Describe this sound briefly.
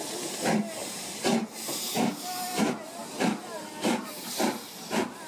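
LMS Stanier 8F steam locomotive 48151 pulling away with its train.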